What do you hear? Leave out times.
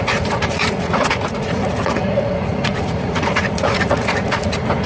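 A hand mixing thick besan (gram-flour) pakora batter in a plastic bowl.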